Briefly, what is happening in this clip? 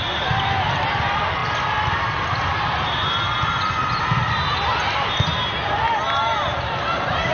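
Busy volleyball hall: sneakers squeaking on the sport court floor and volleyballs being struck and bounced, over a constant babble of voices.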